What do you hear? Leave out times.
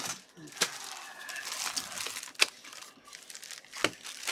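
Trading-card packaging being opened by hand: cardboard and wrapper tearing and crinkling in irregular bursts, with scattered clicks and handling noises.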